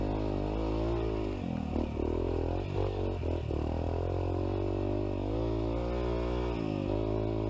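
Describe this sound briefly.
Dirt bike engine running under load on a steep, rough trail climb, its pitch rising and falling with the throttle.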